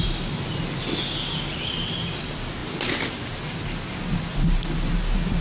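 Forest ambience with faint, distant bird chirps in the first half, a short burst of rustling noise about two and a half seconds in, and a few low bumps near the end.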